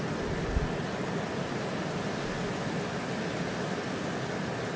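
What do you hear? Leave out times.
Steady rain falling, an even hiss of rain with a faint steady high tone running under it.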